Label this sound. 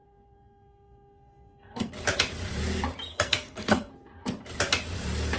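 sewing machine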